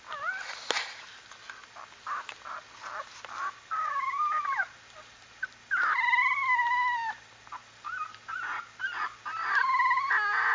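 One-week-old Australian Bulldog puppies whining and squeaking: about four wavering cries, the longest lasting about a second and a half just past the middle, with small soft clicks and rustles between them.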